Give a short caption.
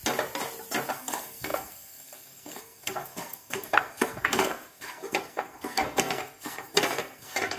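Wooden spatula scraping and knocking against a kadhai in many quick, irregular strokes as gram flour is stirred into a thick onion-tomato mixture without water.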